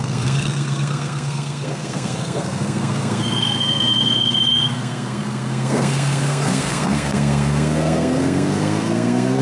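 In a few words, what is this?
car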